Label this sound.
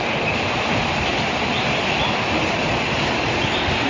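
noise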